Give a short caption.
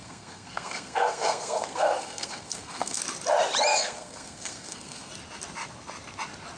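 American Staffordshire Terrier barking and yelping excitedly in several short bursts, while it jumps at and tugs on a bicycle tire.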